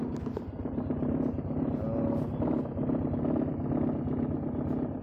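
Honda Wave single-cylinder four-stroke motorcycle engine idling steadily with a rapid low pulse.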